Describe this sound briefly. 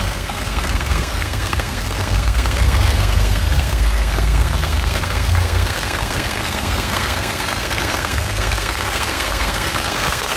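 Steady rain pattering on a small container garden, an even hiss with an uneven low rumble underneath.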